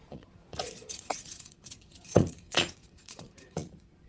Sound effects > Objects / House appliances
Broken glass being moved
broken, glass, sweep